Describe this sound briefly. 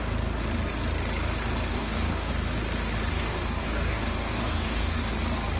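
Police helicopter's turbine engine and rotor running steadily while it sits on its skids on the ground.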